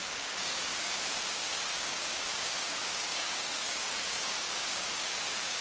Waterfall in La Palma island (Bosque de Los Tilos)
This is one of the very few Canarian permanent waterfalls. It is located in Los Tilos Forest, a Biosphere Reserve within Las Nieves Natural Park in La Palma (Canary Islands, Spain). It's about 25 meters high and flows into a gorge covered by a thick laurel forest (laurisilva), a tropical ecosystem full of trees and ferns resembling Jurassic Park.
Recorded with Sony PCM-D50's stereo mic.